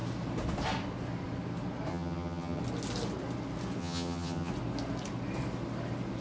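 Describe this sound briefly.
Steady machine hum running throughout, with a few sharp knocks and handling clatters.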